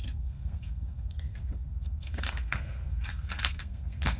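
Paper pages of a picture book being opened and turned: a run of crisp rustles and crackles, heaviest in the second half, over a steady low hum.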